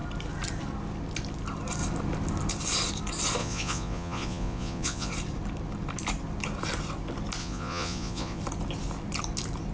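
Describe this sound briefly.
Close-up eating of spicy braised chicken feet: biting and chewing with many irregular sharp crunches and cracks.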